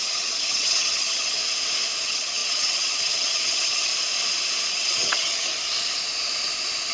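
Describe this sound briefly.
Waterfall pouring down a rock face.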